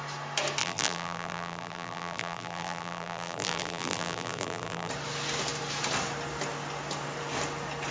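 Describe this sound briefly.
Automatic cookie depositing machine running: a steady hum.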